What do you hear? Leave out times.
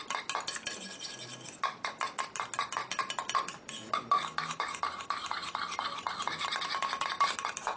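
Small wire whisk stirring a watery mixture in a stainless steel saucepan: faint, rapid metallic ticking of the wires against the pan.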